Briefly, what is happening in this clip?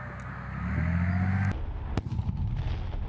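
Bursts of automatic gunfire and single shots cracking out one after another over the low running of armoured vehicle engines.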